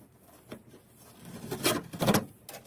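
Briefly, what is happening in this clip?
Scraper blade prying and scraping old skateboard grip tape off a painted metal boat seat: irregular scrapes, clicks and knocks of metal on metal, with a few louder strokes.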